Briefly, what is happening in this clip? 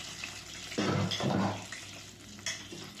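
Chicken pieces going into a pot of hot oil for deep-frying.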